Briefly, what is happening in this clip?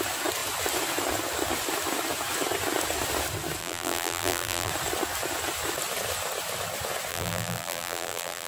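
Muddy floodwater rushing and churning over the ground, a steady rushing noise.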